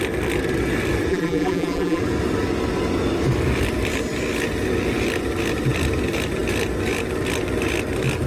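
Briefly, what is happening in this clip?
Lesu 1/14 scale RC road roller running, its electric drive and hydraulic pump making a steady mechanical whine.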